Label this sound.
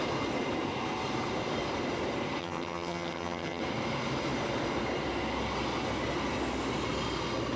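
passenger train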